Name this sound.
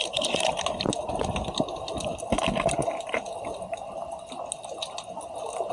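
water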